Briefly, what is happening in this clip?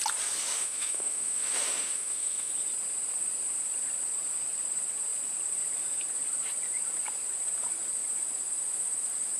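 Steady high-pitched buzzing chorus of insects.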